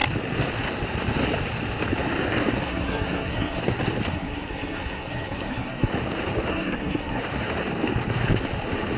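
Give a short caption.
Steady rushing of snow sliding under a snowboard, mixed with wind on the microphone as the camera moves along with the rider.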